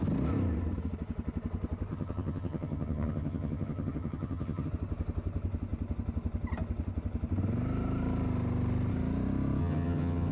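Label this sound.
motorcycle engine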